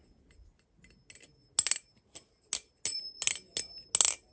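Baliplus Orca V2 clone balisong being flipped: a quick run of sharp metallic clacks as the handles swing and knock together, some with a faint ring. The clacks start about one and a half seconds in and come in clusters.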